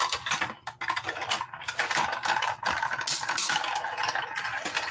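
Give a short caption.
Manual die-cutting machine in use: clear cutting plates clacking as they are set on the platform.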